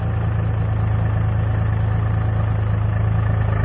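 Swaraj 744FE tractor's three-cylinder diesel engine running steadily, a deep, even drone.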